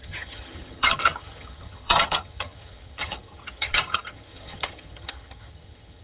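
Scattered light clicks and taps of plastic petri dishes and a swab being handled on a desktop. The sharpest clicks come about one second, two seconds and four seconds in.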